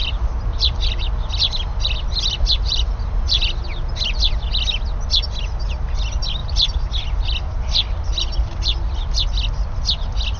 Berlin, Tempelhofer Feld - field ambience /w birds
08:06 Berlin, Tempelhofer Feld - field ambience